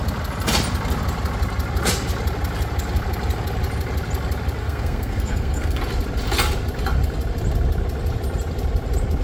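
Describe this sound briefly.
Old farm tractor engine running steadily with a low rumble, with a few sharp clicks over it.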